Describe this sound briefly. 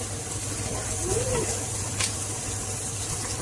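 Chopped onions sizzling gently in hot oil in a pot as they are stirred.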